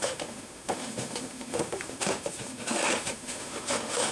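A cardboard action-figure box and its clear plastic tray being handled and opened: scattered crackles, clicks and rustles, the plastic tray sliding out of the box near the end.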